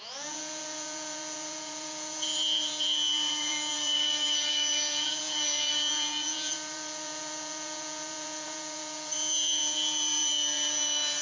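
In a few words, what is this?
power tool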